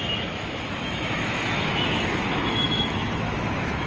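Steady street traffic noise: the even rumble and hiss of passing road vehicles.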